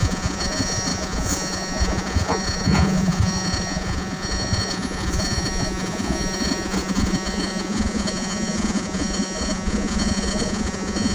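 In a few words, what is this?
reversing alarm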